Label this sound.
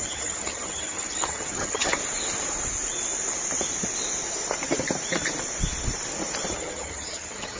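insect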